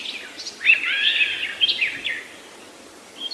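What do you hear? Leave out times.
Several birds singing and chirping in quick, overlapping phrases, with quieter spells between bursts.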